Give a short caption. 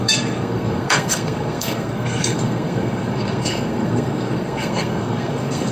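Metal fork and spoon clinking and scraping against a plate while eating.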